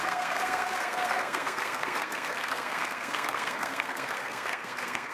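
Audience applauding, many hands clapping steadily in welcome.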